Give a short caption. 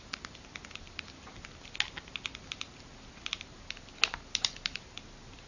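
Close-miked tapping and scratching on the textured base of a glass bottle.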